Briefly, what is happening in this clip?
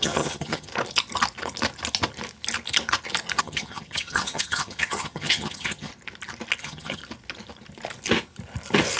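Close-miked chewing of boneless fried chicken by two people: a dense, continuous run of smacking mouth sounds and small clicks.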